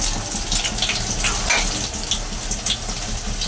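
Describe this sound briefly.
Potato-stuffed wheat-flour snacks frying in hot oil in a kadai, a steady sizzle.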